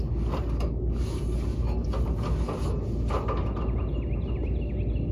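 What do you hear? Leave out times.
A steady low rumble.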